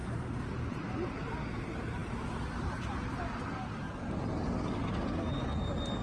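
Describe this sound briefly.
Busy town-street ambience: a steady rumble of road traffic with people's voices in the background.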